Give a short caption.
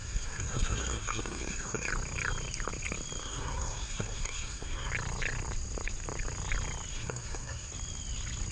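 A cat eating treats from a hand, with many small chewing and licking clicks. Behind it runs a steady high insect drone.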